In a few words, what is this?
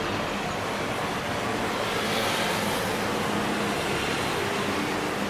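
background noise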